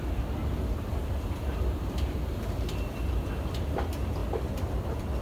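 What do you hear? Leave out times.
Steady low rumble of an Underground station concourse and escalator, with scattered clicks and footsteps of passengers walking.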